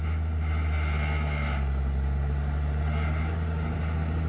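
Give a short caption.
Komatsu D51PX crawler bulldozer's diesel engine working under load as it pushes soil, a steady drone whose pitch rises and sags slightly, with a few brief hisses.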